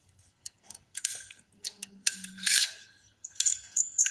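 Metal clicks, rattles and scraping from a hand staple gun's magazine as its spring-loaded plunger and coil spring are slid out, with a thin metallic ringing near the end.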